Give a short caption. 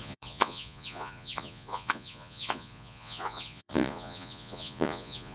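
Small birds chirping rapidly and without a break, each chirp a short high note falling in pitch, over scattered sharp knocks from corn ears being cut on a wooden chopping board and set into a metal pot.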